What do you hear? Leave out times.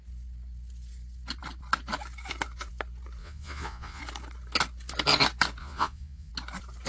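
Irregular small clicks, scrapes and rustles of hand work: a screwdriver turning terminal screws in plastic lamp sockets and stiff wires being handled and bent. A steady low hum runs underneath.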